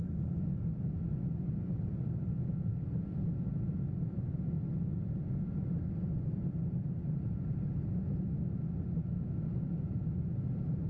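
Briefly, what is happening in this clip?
Steady low roar inside the cabin of a Boeing 777-200ER, from its Rolls-Royce Trent 895 engines and the airflow, with a faint steady whine above it.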